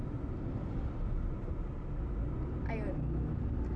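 Car cabin noise while driving: a steady low rumble of engine and tyres on the road, heard from inside the car. A short voice sound comes about three seconds in.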